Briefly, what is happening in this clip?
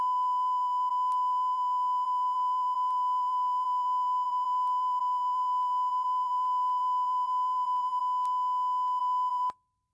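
Line-up reference tone recorded with SMPTE colour bars at the head of a broadcast videotape: one steady, unbroken beep at a single pitch.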